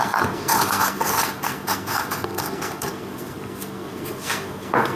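Metal spoon scraping and tapping against a plastic container as dry salt-and-sugar curing mix is spread over its bottom, then one sharp knock about four and a half seconds in.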